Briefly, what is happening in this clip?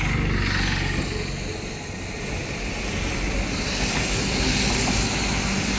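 Heavy floodwater rushing through barrage spillway gates: a loud, steady rush with a deep rumble underneath, starting abruptly.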